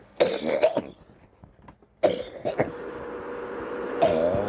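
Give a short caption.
A person's voice in short, separate bursts.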